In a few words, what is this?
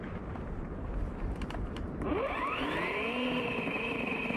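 chainsaw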